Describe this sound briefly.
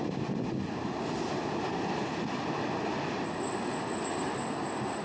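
R42 subway train on an elevated line pulling out of a station, its wheels and cars giving a steady rumble on the track structure.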